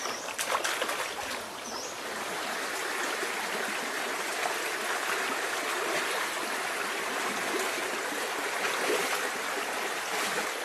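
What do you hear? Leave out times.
Steady sound of running water, like a stream.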